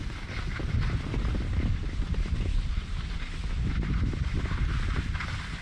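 Wind buffeting the microphone of a helmet-mounted GoPro as a skier descends, with skis hissing and scraping over snow.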